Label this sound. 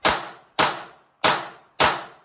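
pistol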